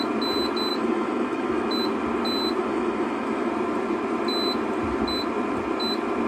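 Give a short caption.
Portable induction cooker's control-panel buzzer giving many short, high, identical beeps at irregular intervals, some in quick runs, as its touch buttons are pressed while it shows an error code. Underneath is the steady whir of the cooker's cooling fan.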